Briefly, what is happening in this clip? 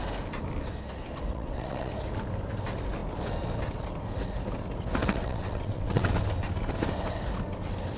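Trek Domane road bike climbing a coarse country lane: a steady rush of tyre noise and wind on the camera microphone.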